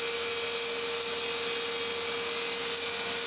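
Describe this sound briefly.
Steady machine noise: an even whirring hiss with a constant mid-pitched hum that does not change.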